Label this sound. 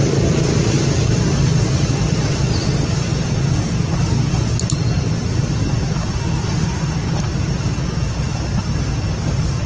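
vehicle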